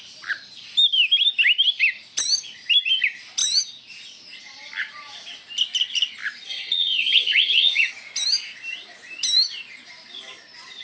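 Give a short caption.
Oriental magpie-robin (Kalimantan kacer) singing at full voice: quick runs of sharp, loud whistled notes that slur steeply down, packed with the punchy 'tembakan' burst phrases, in clusters with short pauses between.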